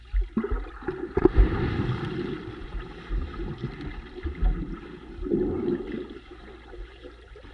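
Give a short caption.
Muffled rush and gurgle of water and bubbles heard by a camera under the water, as swimmers plunge and kick and churn up bubble clouds.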